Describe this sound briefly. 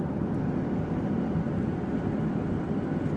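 Steady cabin drone of a Boeing 737-800 in flight: an even, low rush of airflow and engine noise with a few faint steady tones over it.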